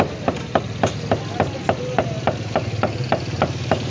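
Butcher's cleaver chopping raw beef into mince on a wooden log chopping block: a steady run of sharp blows, about four a second.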